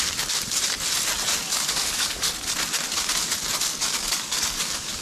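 Footsteps and rustling in dry leaf litter: an uneven run of crunching and crackling as feet move through the fallen leaves.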